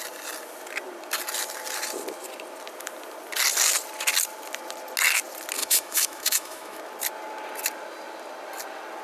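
Plastic snow shovel scraping snow along an asphalt driveway in a series of short pushes, with a sharp knock about five seconds in and lighter clicks after it.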